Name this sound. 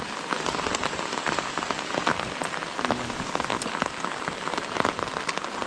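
rain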